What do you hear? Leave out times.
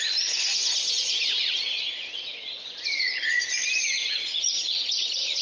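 Several songbirds singing together: dense, overlapping chirps and quick high trills.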